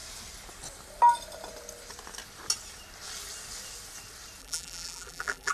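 Metal spatula stirring fried egg pieces into bubbling gravy in a metal pan, with a soft hiss throughout. One sharp, ringing clank of metal on the pan comes about half a second in, and lighter taps and scrapes follow near the end.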